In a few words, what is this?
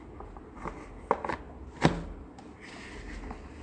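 toy pump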